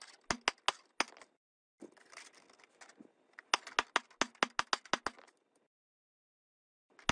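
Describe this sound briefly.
Claw hammer rapidly tapping the zipper joints of 3D-printed interlocking plastic tiles together, seating one tile into the next. The taps come in three quick runs, with two short silent breaks between them.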